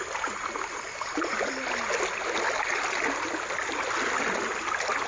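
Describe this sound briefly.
Legs wading through a shallow muddy creek, the water sloshing and swishing around them in a steady run of small splashes.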